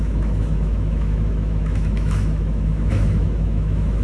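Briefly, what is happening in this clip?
Komatsu PC210 excavator's diesel engine running steadily, heard from inside the cab, with a few faint clicks over the rumble.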